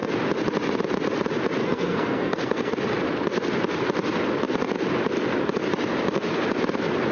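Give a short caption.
Aerial fireworks display going off in a dense, unbroken barrage: many shell bursts and crackles overlap with no pauses between them.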